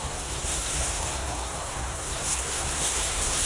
installation Forteresse (2) de l'artiste UPGRAYYDD RECIDIVEToulouse, France - Une installation faite de couverture de survie dans le vent
Son pris dans une exposition sauvage "Crève Hivernale".
Je suis devant une installation de UPGRAYYED RECIDIVE : un abris fait de bandelette de plastique. Avec le temps, cet abris appelé "Forteresse" s'est détérioré et le vent s'est mis à agiter ces lambeaux de plastique. On dirait presque que ces forteresses sont vivantes et me murmurent des poèmes dans une langue inconnue.
Pour apprécier au mieux la prise son, écouter au casque car la prise son est binaurale (son à 360degré).
16 January 2017, 19:40